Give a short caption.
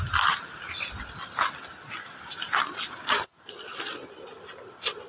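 Insects chirring steadily at a high pitch, with scattered rustles and crackles of dry cut grass being handled and pressed into a plastic basin.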